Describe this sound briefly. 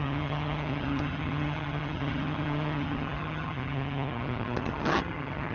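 McCormick G135 Max tractor engine running steadily under ploughing load, heard from inside the cab, its drone wavering slightly in pitch.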